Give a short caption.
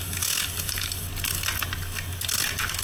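Sped-up carpentry work sounds.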